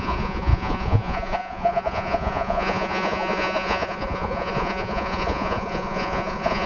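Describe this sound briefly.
Go-kart engine running at speed, heard from the driver's seat; its pitch holds steady for most of the lap.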